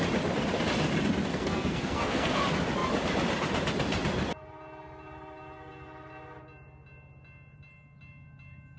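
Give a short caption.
Air horn of a Union Pacific freight led by an EMD GP40-2 locomotive: a short blast.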